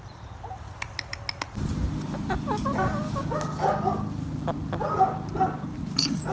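Backyard hens clucking softly, a string of short calls starting about one and a half seconds in, over a steady low hum.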